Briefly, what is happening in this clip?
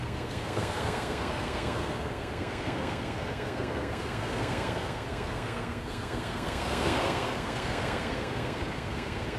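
Ocean surf washing onto a sandy beach as the tide comes in.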